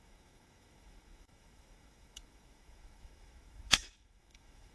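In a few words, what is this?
shotgun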